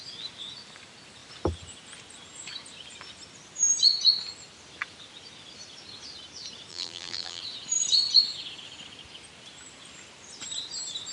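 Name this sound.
songbird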